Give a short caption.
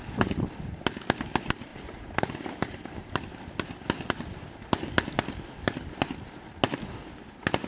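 Aerial fireworks display.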